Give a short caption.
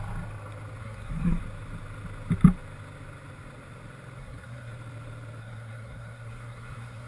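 Polaris Indy 340 snowmobile's two-stroke engine running at a steady, moderate speed while riding a trail.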